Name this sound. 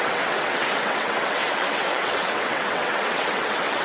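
river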